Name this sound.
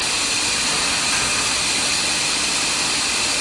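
industrial hiss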